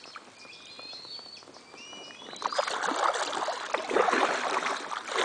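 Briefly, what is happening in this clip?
Double-bladed paddle strokes in river water beside a canoe.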